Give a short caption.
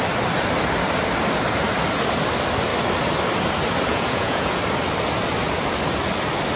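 Rushing water of a rocky mountain creek spilling over boulders and small cascades: a steady, even rush.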